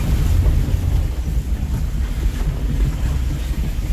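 Steady low rumble of road and wind noise inside a moving car's cabin, with wind buffeting the microphone.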